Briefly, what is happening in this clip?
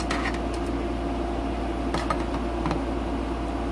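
Screwdriver turning screws out of the sheet-metal bottom panel of a security DVR.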